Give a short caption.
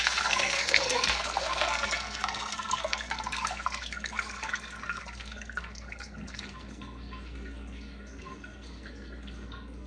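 Water pouring and splashing over chitterlings in a stainless steel pan, in two long spells.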